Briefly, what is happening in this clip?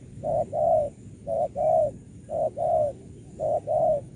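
Spotted doves cooing: a long run of short, low notes in quick pairs and threes.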